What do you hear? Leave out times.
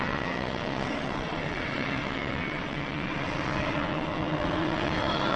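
Business jet's twin turbofan engines running.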